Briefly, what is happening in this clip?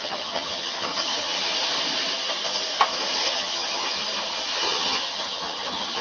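Large band sawmill running, its blade ripping a wooden plank with a steady hiss.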